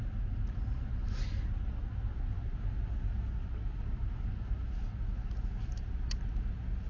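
Steady low rumble of a cruise ship under way, heard inside a cabin, with a couple of faint brief rustles.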